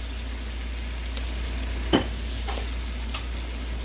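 Soy sauce, oil and water sizzling steadily in a skillet as handfuls of cooked white rice are dropped in, with one sharp knock about two seconds in and a few lighter taps.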